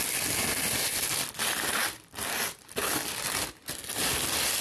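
Thin plastic bag worn over a hand crinkling as the hand moves and presses, steady at first, then in shorter spells broken by brief pauses.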